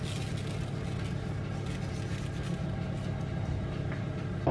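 Steady low kitchen hum, with one sharp knock of kitchenware against the worktop near the end.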